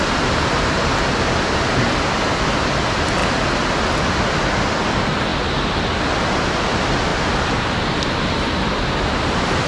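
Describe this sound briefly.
Steady, even rush of water released from a dam, a constant hiss with no change in level.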